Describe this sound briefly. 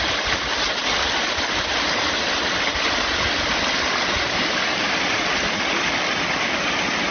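Steady rushing noise with a low, uneven rumble underneath.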